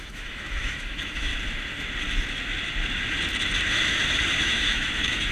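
Skis hissing and scraping steadily over groomed snow on a downhill run, with wind rumbling on a head-mounted action camera's microphone.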